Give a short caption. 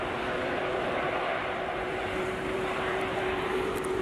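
Airbus A380-800 jet engines during the landing rollout.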